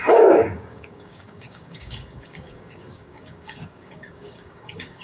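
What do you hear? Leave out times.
A dog barking.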